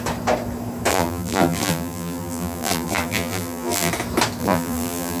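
Scattered raindrops hitting the studio roof: irregular sharp ticks, about a dozen, at uneven intervals, over a faint steady hum.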